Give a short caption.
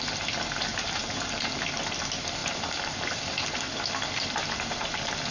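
Breaded pork cutlet deep-frying in hot oil in a pot.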